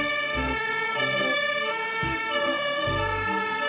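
Fire engine siren sounding in loud held tones that jump from pitch to pitch, with low pulses in between.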